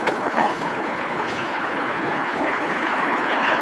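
Steady vehicle noise, growing gradually louder towards the end, with a couple of faint clicks in the first second.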